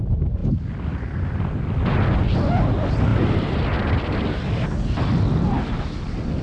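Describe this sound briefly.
Wind rushing over a helmet-mounted camera's microphone during a parachute descent under canopy, loud and buffeting.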